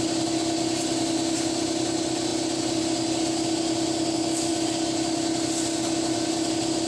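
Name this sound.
spray gun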